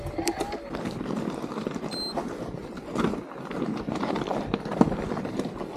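Mountain bike rolling over a rocky, wet singletrack: a rapid clatter of knocks and rattles from tyres, chain and frame on stones, with a short high squeak about two seconds in.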